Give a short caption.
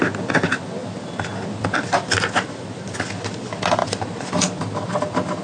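Screwdriver backing small screws out of a JBL Charge speaker's plastic battery cover: faint, irregular clicks, ticks and scrapes of the metal tip in the screw heads and against the plastic, with a few sharper clicks now and then.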